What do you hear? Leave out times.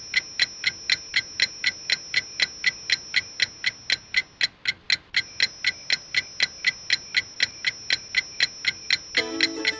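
Clock ticking fast and evenly.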